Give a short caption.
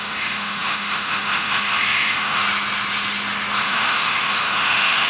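Airbrush spraying a gloss clear coat.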